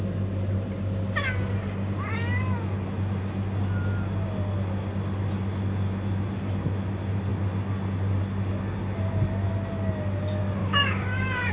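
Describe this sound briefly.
Cats meowing on and off, about a dozen calls, some short and some drawn out with a falling or rising pitch, over a steady low hum.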